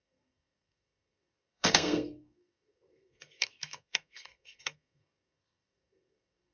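A single shot from a BRK Ghost PCP air rifle about two seconds in: a sharp crack that dies away over about half a second. About a second and a half later comes a quick run of sharp clicks as the side lever is cycled to load the next pellet.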